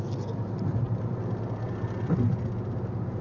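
Steady low hum of a car driving, heard from inside the cabin.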